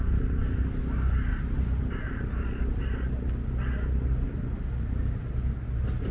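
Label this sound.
duck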